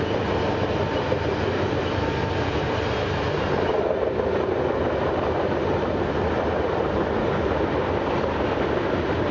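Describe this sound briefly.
Loaded coal train's hopper cars rolling past on steel rails: a steady, loud run of wheel-on-rail noise with some clatter.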